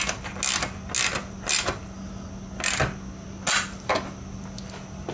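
Ratcheting wrench clicking as it tightens a nut onto the bolt of a Z mounting bracket on a solar panel's aluminium frame: a run of sharp clicks about two a second, then a few more farther apart.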